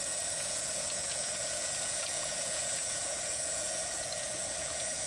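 Hot oil sizzling and bubbling in a large pot fryer with Twinkies frying in it: a steady hiss.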